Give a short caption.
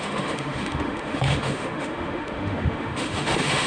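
A small clear plastic bag of parts being handled over packaging.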